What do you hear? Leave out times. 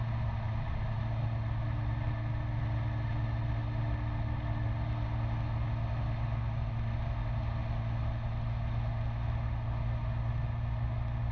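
Kymco Citycom S 300i scooter's single-cylinder engine running steadily at cruising speed on the open road, a constant low hum under an even rush of wind and road noise.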